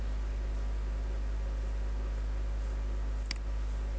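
Steady low electrical hum with background hiss, with a sharp computer-mouse click about three and a half seconds in and another at the very end.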